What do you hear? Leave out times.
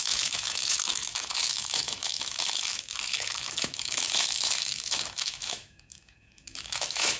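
Crinkly pink wrapper from a LOL Surprise ball being crumpled and torn open by hand.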